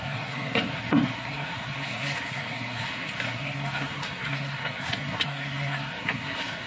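Vegetable broth simmering in an enamel pot on a gas stove, with faint crackling and rustling as handfuls of leafy greens are pushed in by hand, over a steady low hum. A single sharp knock about half a second in.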